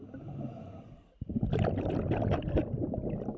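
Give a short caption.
Scuba diver breathing underwater through a regulator.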